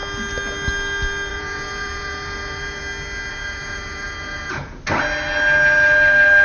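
Brother MFC-J1205W flatbed scanner's carriage motor whining steadily as the scan head travels under the glass, scanning at 200 dpi. It cuts out for a moment about four and a half seconds in, then runs on louder.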